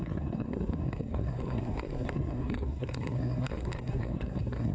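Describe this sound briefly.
Subaru Impreza WRX STI's turbocharged EJ25 flat-four engine pulling hard at track speed, heard from inside the cabin under loud wind and road noise. The engine note holds steady.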